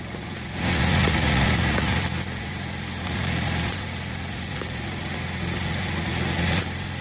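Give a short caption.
Stick welding on steel.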